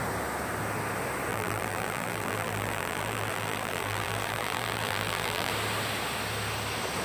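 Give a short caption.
Small waves breaking and washing up a sandy beach: a steady rushing noise.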